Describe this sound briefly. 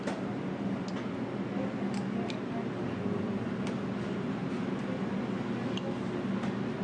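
Steady hum of kitchen equipment under indistinct background voices, with a few sharp clinks of metal utensils on dishes scattered through it.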